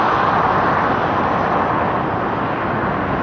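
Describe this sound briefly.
Jet airliners on final approach.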